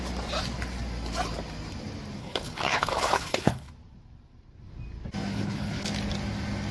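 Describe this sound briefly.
A car creeping forward on its tyre with the engine running low and steady, while small hard plastic toys crack and snap under the wheel.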